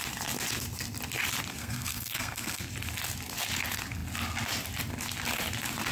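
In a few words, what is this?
packaging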